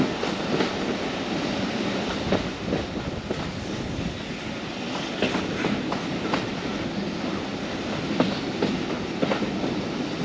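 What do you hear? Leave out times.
Heritage railway train running along the track: a steady rumble with the clickety-clack of wheels over rail joints.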